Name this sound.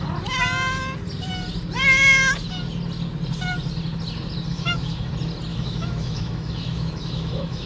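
cat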